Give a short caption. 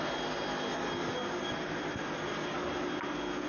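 Perun MSP-1550 Skat single-shaft multi-rip circular saw (22 kW) running steadily while ripping a stack of thick plywood into strips. A few sharp knocks come through.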